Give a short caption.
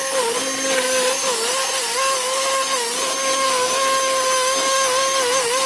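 The electric motor of a piece of electric lawn equipment whining. It is faint.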